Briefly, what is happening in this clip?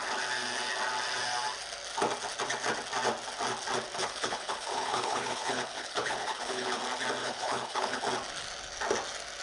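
Handheld rotary tool with a ball-shaped burr running at a steady high whine while grinding away the plastic of a car bumper, the burr cutting in and lifting off in short breaks.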